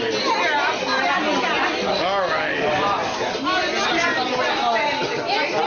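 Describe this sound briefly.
Crowd chatter: many people talking at once in overlapping conversations, with no single voice standing out, at a steady level throughout.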